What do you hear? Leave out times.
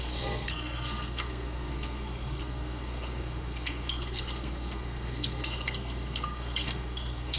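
Metal spoon clinking against a ceramic bowl during eating: scattered short ringing clinks.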